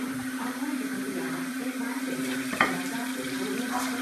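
Water running from a bathroom sink tap as a steady hiss over a steady low hum, with one short click about three seconds in.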